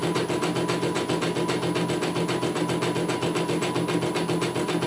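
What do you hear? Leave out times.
CNY E900 computerized embroidery machine stitching out a design: a fast, even rattle of needle strokes that keeps up without a break.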